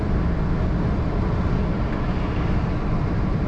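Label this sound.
truck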